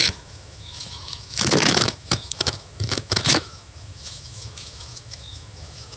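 Rustling, crinkling handling noise in a few short bursts, the loudest about one and a half seconds in, with a handful of sharp clicks after it, as the potted tomato plant and the phone filming it are handled.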